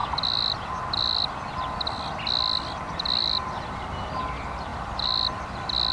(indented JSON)
{
  "title": "Rijeka, Croatia, Grasshoppers - Grasshoppers, Birds",
  "date": "2013-05-19 19:40:00",
  "latitude": "45.33",
  "longitude": "14.47",
  "altitude": "150",
  "timezone": "Europe/Zagreb"
}